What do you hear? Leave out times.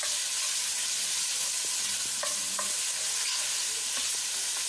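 Diced chicken, sausage and vegetables sizzling steadily in oil in an enamelled Dutch oven as the chicken browns, stirred with a wooden spoon that knocks lightly against the pot a few times.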